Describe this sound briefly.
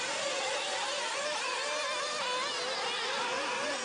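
Several nitro RC buggies' small glow-fuel engines running at once, a high-pitched buzzing whose many overlapping pitches keep rising and falling as the cars accelerate and slow through the corners.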